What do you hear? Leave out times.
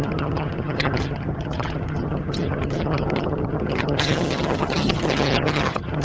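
Gale-force wind blowing hard across the microphone: a loud, dense rush with many short gusts and buffets.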